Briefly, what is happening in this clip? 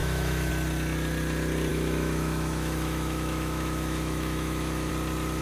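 Older Briggs & Stratton single-cylinder engine on a Generac portable generator, fitted with a propane conversion kit, running steadily at an even speed.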